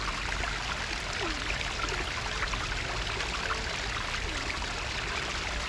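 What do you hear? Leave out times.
Running water, splashing steadily and evenly, with a low rumble underneath.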